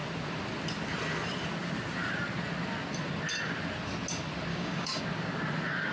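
Metal cooking utensils clinking against a steel kadai of curry: three sharp clinks in the second half, over a steady background hiss with a faint low hum.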